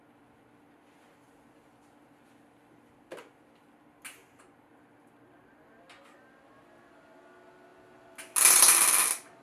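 Millermatic 211 MIG welder laying a short tack weld on thin steel: one loud burst just under a second long near the end. Before it, a couple of light metallic clicks as the steel stem is set in place on the pumpkin.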